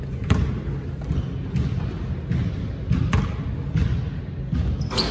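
A basketball bouncing on a gym court: a few separate sharp thuds over a steady low background rumble, with a brief high-pitched squeak near the end.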